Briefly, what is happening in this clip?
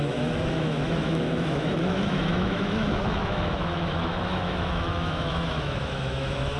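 Multirotor drone's motors and propellers buzzing steadily, their pitch wavering up and down as the drone manoeuvres and changes speed.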